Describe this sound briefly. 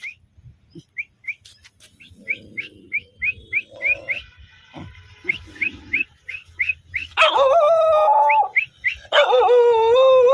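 Dog howling.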